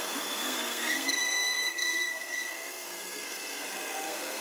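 Metal lathe turning the end of a steel axle shaft, the tool bit cutting steadily and throwing off curling chips. A high-pitched whine from the cut comes in about a second in and fades after another second or so.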